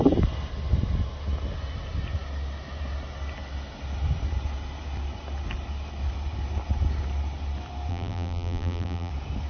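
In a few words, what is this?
truck engine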